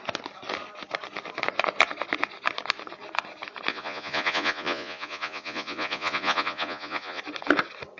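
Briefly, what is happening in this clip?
Folded paper boat handled close to the microphone.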